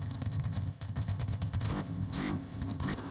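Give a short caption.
Ford GT supercar's engine revving and driving off.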